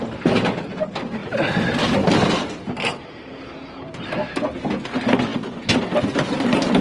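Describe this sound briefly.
Sheet-metal charcoal grill being handled and shoved onto a trailer.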